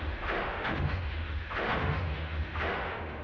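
Cannon fire: a series of heavy blasts with a deep rumble, about one a second.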